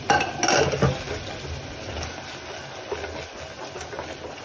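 Spinach paste frying in oil and ghee in a pan, with faint sizzling and scattered spluttering ticks, and a few sharp knocks of a utensil on the pan within the first second.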